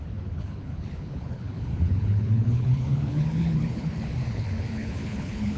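A motor vehicle passing on a wet street. Its engine note rises from about one and a half seconds in as it accelerates, and tyre hiss on the wet road swells, then fades.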